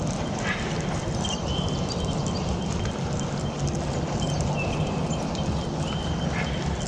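Fishing reel being cranked to retrieve a lure, a steady rhythmic clicking clatter, with faint high chirps now and then.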